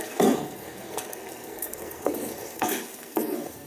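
A wooden spatula stirring a watery tomato and drumstick curry in a non-stick frying pan, knocking against the pan about five times, the loudest about half a second in, over a steady low sizzle from the hot curry.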